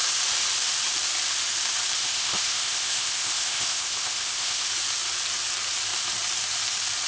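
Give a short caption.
Diced onions and garlic sizzling in hot oil in a wok, being sweated until glassy, with a steady high hiss. A wooden spatula stirs them, with a few faint knocks and scrapes against the pan.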